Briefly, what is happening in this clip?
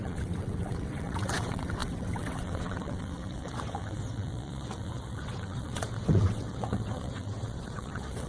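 Kayak paddle strokes in lake water, faint splashing over a steady outdoor hiss.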